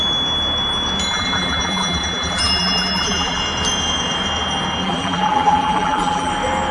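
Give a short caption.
Marching band front ensemble opening its show with sustained, ringing chime-like tones that enter one after another and are held: first several high notes.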